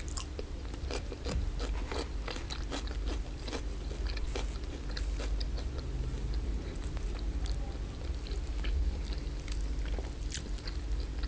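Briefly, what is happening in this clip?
Close-miked chewing of braised oxtail meat and flatbread.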